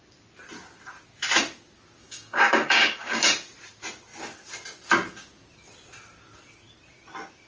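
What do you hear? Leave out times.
Scattered steel-on-steel clinks and knocks as a square-tube receiver bracket and a steel square are shifted and set against a steel plate on a welding table.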